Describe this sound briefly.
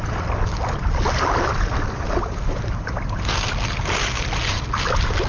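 Wind buffeting the microphone at the seashore, a steady low rumble.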